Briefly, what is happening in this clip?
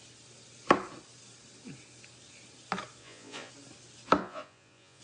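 Knife chopping on a cutting board.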